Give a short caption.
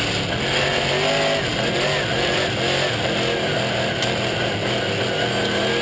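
Late model stock car's V8 engine at racing speed, heard from inside the cockpit. Its pitch drops and climbs again several times as the throttle is backed off and opened up around the laps.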